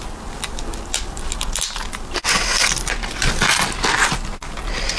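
Crisp cracking and crunching of small raw marinated crabs' shells as they are broken apart and eaten: a run of sharp cracks, densest about three to four seconds in.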